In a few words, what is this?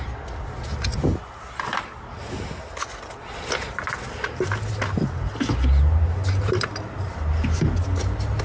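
cordless ratchet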